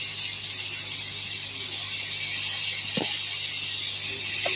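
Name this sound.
background noise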